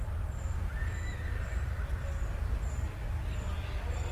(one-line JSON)
{"title": "Back Ln, York, UK - Ryedale Show ... sheepdog trials ...", "date": "2017-07-25 11:30:00", "description": "Sheepdog trials ... open lavalier mics clipped to sandwich box ... plenty of background noise ...", "latitude": "54.25", "longitude": "-0.96", "altitude": "50", "timezone": "Europe/London"}